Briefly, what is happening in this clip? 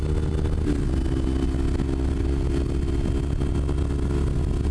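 Kawasaki Ninja 250's parallel-twin engine running at highway cruising speed, under heavy low wind rumble on the microphone.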